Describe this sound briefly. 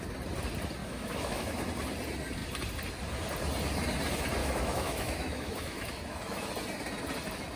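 Freight train passing close by: loaded tank cars and covered hoppers rolling on the rails in a steady rumble and rattle of wheels and couplings, swelling a few times as cars go by.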